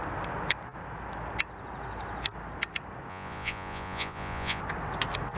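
Steady hum of distant city and freeway traffic, with about ten sharp clicks at irregular intervals standing out above it.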